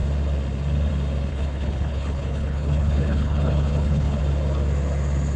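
Komatsu PC45MR mini excavator's diesel engine running steadily as the machine, bogged down in mud, works its arm and bucket against the ground to push itself out.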